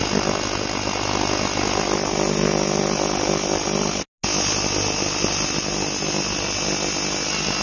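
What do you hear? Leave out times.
Ultrasonic cleaning tank running: a steady, loud buzzing hiss from the transducers and the cavitating water, with several steady tones held throughout.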